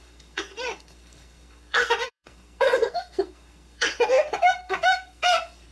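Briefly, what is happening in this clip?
A baby laughing and giggling in short repeated bursts.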